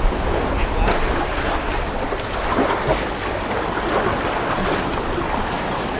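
Sea waves washing against the jetty's rock boulders, with wind gusting on the microphone.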